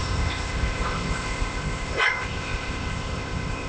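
A single short vehicle-horn toot a little over two seconds in, over a steady low rumble of engine and traffic heard from inside a car.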